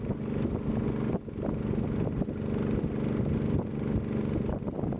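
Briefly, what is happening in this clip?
Small river boat's engine running steadily at one even speed, a constant droning hum with no change in pitch.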